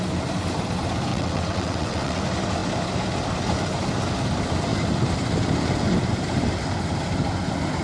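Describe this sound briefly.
Tracked rice combine harvester, the '95' model, running steadily as it works the paddy.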